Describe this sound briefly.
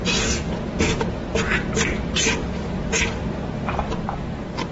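A spatula scraping the sides of a metal mixing bowl and working sticky whole-wheat bread dough.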